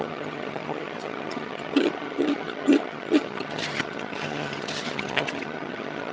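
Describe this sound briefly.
Eating utensils clicking and tapping: wooden chopsticks picking cubed radish kimchi out of a glass jar, and a spoon scooping rice from a bowl.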